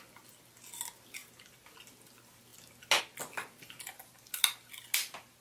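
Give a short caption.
A dog crunching a piece of raw carrot.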